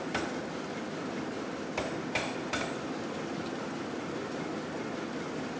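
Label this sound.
power hammer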